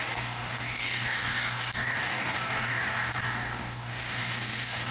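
Water and air hissing and sputtering out of a loosened hose connection at a refrigerator ice maker's water solenoid valve as the line is blown out for winterizing, the hiss strongest in the middle, over a low steady hum.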